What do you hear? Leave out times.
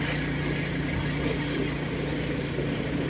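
Motorcycle engine of a saleng (motorcycle-sidecar tricycle) running steadily while riding, with a steady hum and road noise.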